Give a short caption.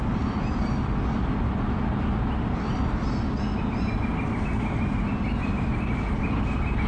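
Small birds chirping and twittering over a steady low rumble of city traffic.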